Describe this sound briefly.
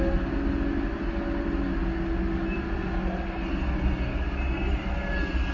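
Kobelco SK200 hydraulic excavator's diesel engine running under load while the arm swings and dumps a bucket of soil: a steady low rumble with a droning hum on top.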